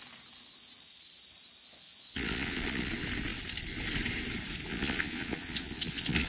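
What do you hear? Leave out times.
Mountain bike riding fast down a dirt trail, heard from the rider's point-of-view camera: a steady rush of wind and tyre noise with clattering from the bike over the rough ground, under a constant high hiss.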